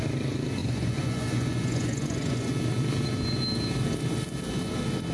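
Steady, loud low rumble of something mechanical running, such as a motor or fan.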